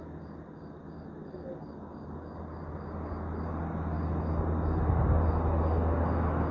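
Car driving on an open road: engine hum and road noise that grow louder about halfway through as it picks up speed, with a faint high chirp repeating about three times a second.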